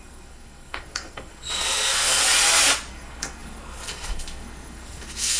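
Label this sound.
drill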